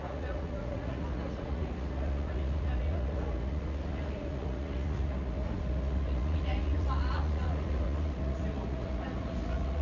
Welcom on board
Captation ZOOM H6